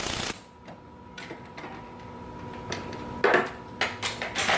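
Hand ratchet and loose 10 mm bolts clinking and rattling as bolts are worked out from under a pickup's front bumper and set on a concrete floor. There is a brief noisy clatter at the start and a run of sharp metallic clicks about three and a half seconds in.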